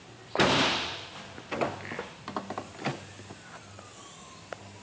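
Rear liftgate of a 2010 Ford Explorer shutting with one loud slam about half a second in, its ring dying away, followed by a few lighter clicks and knocks as the liftgate is handled.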